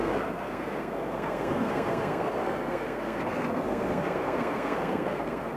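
Small waves breaking and washing up a pebble shore in a steady rush.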